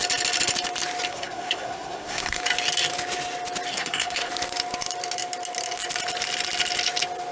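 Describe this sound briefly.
Socket ratchet wrench clicking in several quick runs while tightening the nuts on a new rear sprocket's hub.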